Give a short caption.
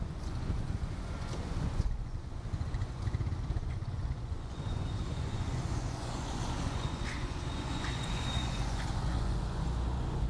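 Motorbike engine running and wind rumbling on the microphone while riding in street traffic.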